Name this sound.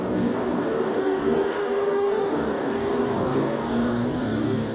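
motorcycle engine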